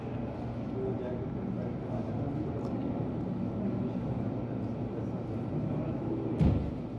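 Restaurant background din: indistinct voices and room noise running steadily, with one sharp thump near the end.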